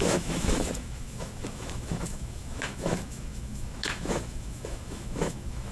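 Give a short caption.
Hands gripping and rubbing socked feet, with soft fabric rustling and a handful of short, sharp clicks scattered through it.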